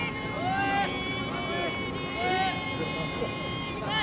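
Several young baseball players shouting long, drawn-out calls across the field, overlapping voices with held pitches, the chant-like chatter of players and bench before a pitch.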